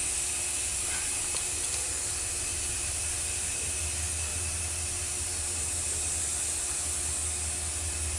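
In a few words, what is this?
metal parts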